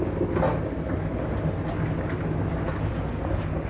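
Water-bath canner of jars boiling with a steady bubbling hiss, the lid off. Near the end the metal jar lifter clanks sharply against the jars and pot.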